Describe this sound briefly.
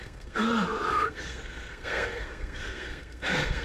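A cyclist panting hard on a steep climb, about four loud gasping breaths, two of them starting with a short groan. He is short of breath while recovering from the flu.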